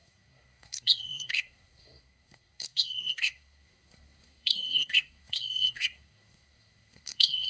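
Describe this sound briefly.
Caged ashy tailorbird singing.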